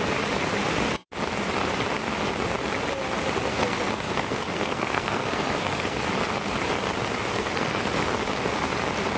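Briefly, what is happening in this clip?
Heavy rain falling steadily, a dense even hiss.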